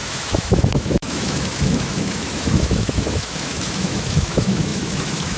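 Torrential monsoon downpour: heavy rain hissing steadily on the ground and pavement, with irregular low rumbles underneath.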